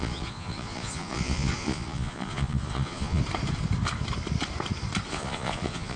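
Hoofbeats of a ridden horse walking on wet, muddy arena footing: an uneven run of dull low thuds with small clicks.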